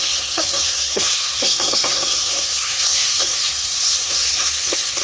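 Tomatoes, onions and spices sizzling in hot oil in an aluminium kadai, while a perforated steel ladle stirs them, scraping and knocking against the pan several times.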